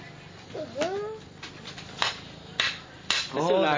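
A long wooden branch knocking against rocks: about four sharp, irregularly spaced knocks, with a short rising-and-falling voice-like call about a second in.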